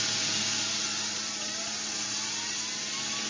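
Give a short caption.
Tormach PCNC 1100 CNC milling machine running a helical pass with an end mill, cutting a spiral grease groove in a steel fork-link post. A steady hiss and hum.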